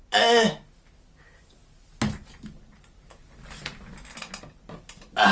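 A swivel office chair with a metal frame is grabbed and dragged across the floor: a knock, then a run of small clicks and rattles from its frame and casters. Before and after it come two short strained vocal sounds from a man struggling up out of a deep squat.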